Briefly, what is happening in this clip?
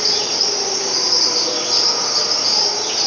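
A steady, high-pitched chorus of insects.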